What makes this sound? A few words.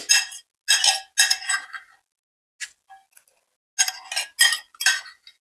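spoon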